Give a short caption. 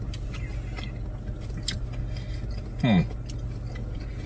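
Steady low hum of a car running, heard from inside the cabin, under faint chewing and mouth clicks from a man eating a hot dog.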